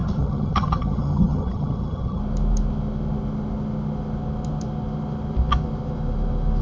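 Scattered clicks of a computer mouse and keyboard, some single and some in quick pairs, over a steady low hum.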